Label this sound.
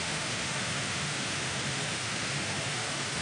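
background noise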